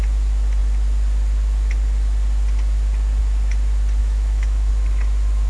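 Steady low electrical hum with faint, irregularly spaced clicks over it, the kind a computer user makes while working.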